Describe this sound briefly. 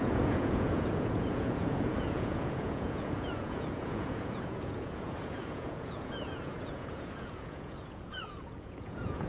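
Ocean surf: waves rushing in, in two long swells.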